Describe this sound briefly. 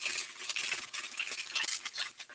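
Knife cutting into a corrugated cardboard box, heard as a run of irregular scratchy, crackling strokes.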